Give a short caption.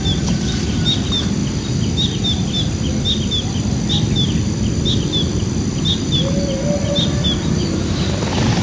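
Rural rice-paddy ambience: domestic fowl calling a few times, over many short high chirps that keep repeating and a steady low rumble.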